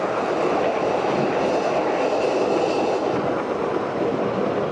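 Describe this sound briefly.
Model trains running on the track: a steady rattle and clatter of metal wheels over the rails.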